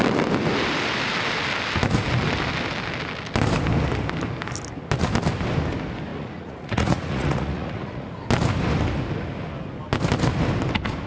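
Aerial firework shells bursting in a steady series of loud booms, about one every second and a half, with the crackle and hiss of burning stars between the bursts.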